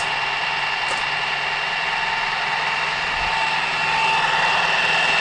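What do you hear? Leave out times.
Food processor motor running steadily with a constant whine, its blade pureeing a thick hummus mixture of chickpeas, tahini and lemon juice.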